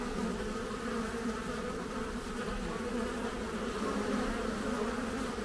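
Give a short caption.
Honeybees buzzing at a hive entrance: a steady hum of many bees flying in and out.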